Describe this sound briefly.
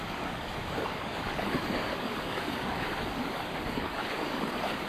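Shallow sea surf washing and sloshing close by, with gusts of wind buffeting the microphone now and then.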